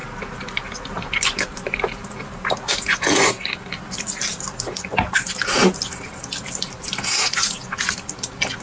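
A person slurping and chewing mouthfuls of sesame-sauce vermicelli noodles, with a few louder slurps in between the quieter wet chewing.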